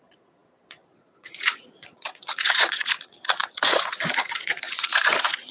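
Plastic wrapper of a hockey card pack being torn open and crinkled by hand: irregular crackling and tearing that starts about a second in and runs in several rustling stretches.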